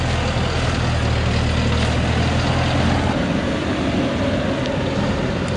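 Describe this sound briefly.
Diesel truck loaded with acacia logs, its engine running under load as it drives up a muddy dirt track.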